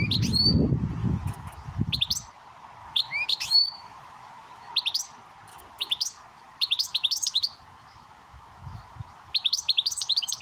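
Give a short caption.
Goldfinch 'switty' calls.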